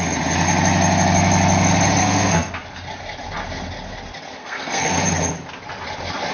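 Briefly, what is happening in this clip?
Box Chevy Caprice's engine revving in two long surges as the car is driven up the ramps onto a flatbed car trailer, with a high, wavering squeal over the revs.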